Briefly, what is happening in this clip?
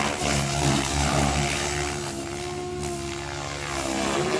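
Goblin 630 electric radio-controlled helicopter in flight, its Scorpion brushless motor and rotor blades giving a steady whir.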